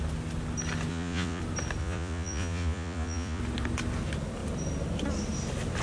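Bare feet stepping and rustling on dry leaf litter and twigs, in scattered crackles with a denser cluster near the end. A short high chirp repeats about once a second in the background.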